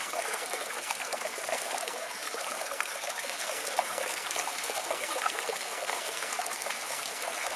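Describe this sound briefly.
Shallow forest stream babbling and trickling over rocks and stones.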